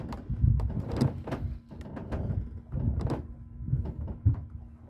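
Irregular clicks and knocks with low thumps as a spinning reel is cranked and the rod worked against a hooked fish, over a faint steady hum.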